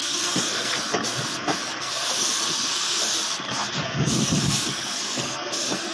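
Gravity-feed compressed-air paint spray gun hissing steadily as it sprays, the hiss breaking off briefly several times.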